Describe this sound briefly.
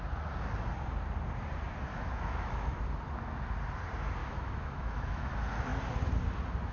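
A group of motorcycles sitting in traffic with a low, steady rumble.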